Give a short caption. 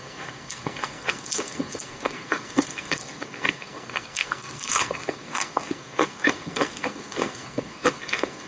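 Close-miked eating sounds: crisp crunching bites and chewing of raw leafy greens and food, with many small sharp mouth clicks throughout.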